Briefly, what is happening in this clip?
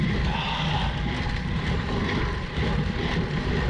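Steady wind noise on the microphone with a low rumble as a road bicycle is ridden along.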